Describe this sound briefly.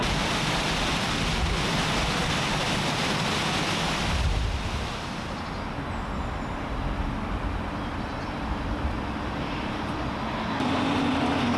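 City traffic noise, a steady rush of passing vehicles, that changes abruptly several times.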